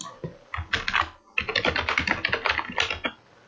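Typing on a computer keyboard: a few scattered keystrokes about half a second in, a short pause, then a fast run of keystrokes that stops just before the end.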